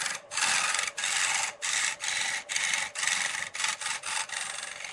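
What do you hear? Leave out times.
Turning tool cutting into a spinning wooden workpiece on a wood lathe: a continuous rasping scrape of steel on wood, broken again and again by short gaps as the tool eases off.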